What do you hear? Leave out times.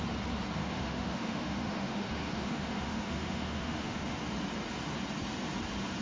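AgustaWestland AW139 twin-turbine helicopter taking off.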